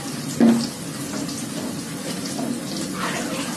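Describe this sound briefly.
Chopped shallots and chilies sizzling in oil in a thin metal wok while a metal spatula scrapes and clinks against the pan.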